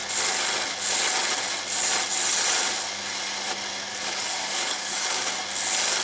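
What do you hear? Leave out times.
A turning tool cutting the face of a large jacaranda bowl blank spinning on a wood lathe: a continuous scraping cut that surges and eases over and over as the tool is worked across the wood, over a steady low hum from the lathe's belt-driven motor.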